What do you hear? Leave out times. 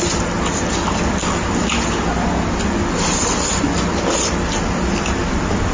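Close-miked eating sounds: fingers squishing rice mixed with curry and dal, and mouth chewing with scattered short wet smacks and clicks.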